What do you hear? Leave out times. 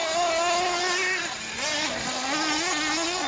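Small nitro (glow-fuel) engine of a radio-controlled truggy running at high revs.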